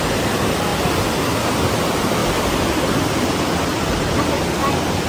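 Steady rushing of a waterfall, an even, unchanging noise.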